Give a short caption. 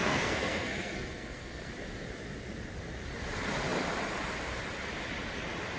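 Small waves breaking on a sandy beach and washing up the sand, the surf swelling and easing, with some wind on the microphone.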